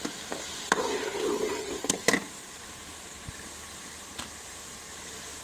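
Onion and tomato masala sizzling in oil in a metal karahi, a steady hiss, with a few sharp clicks about one and two seconds in.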